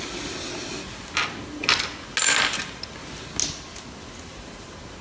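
Plastic LEGO bricks being handled and snapped together: a soft rubbing about half a second in, then several short sharp clicks, the loudest around the middle.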